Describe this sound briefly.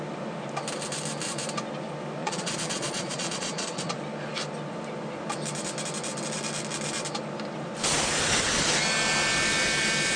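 MIG welding steel box section in about six short bursts of arc crackle with brief gaps.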